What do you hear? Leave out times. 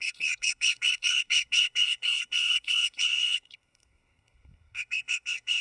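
Osprey calling close by.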